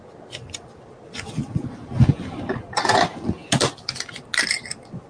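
Roll of strong double-sided adhesive tape being handled and torn by hand: a few light clicks and rustles, then a run of short sharp rips in the second half, the loudest about three and a half seconds in.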